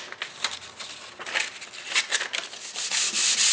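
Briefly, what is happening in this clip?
Hand sanding a mahogany tabletop with 220-grit sandpaper.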